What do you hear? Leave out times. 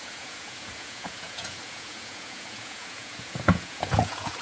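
Steady rush and trickle of running water, like a stream.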